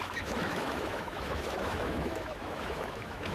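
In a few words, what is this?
sea waves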